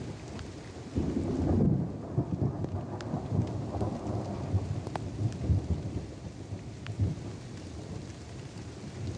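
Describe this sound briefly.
Thunder.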